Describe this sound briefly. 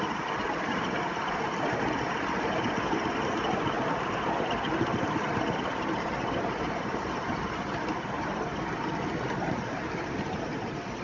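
Small 3.5-inch gauge ride-on garden-railway train rolling along newly laid track: a steady rolling noise of small wheels on the rails.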